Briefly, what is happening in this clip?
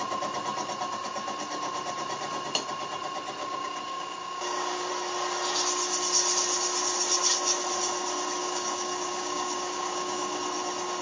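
Vintage Karger metal lathe running while a carbide-insert turning tool cuts a 60-degree point on a metal drive centre: a steady machine hum with a hiss of cutting over it. The sound shifts abruptly several times.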